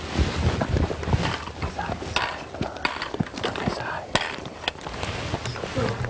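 Hurried footsteps over loose rocks and through dry brush, with scattered knocks and clicks from the handheld camera and wind rumbling on the microphone.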